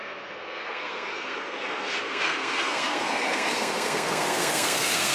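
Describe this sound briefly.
Jet airliner on landing approach passing close by.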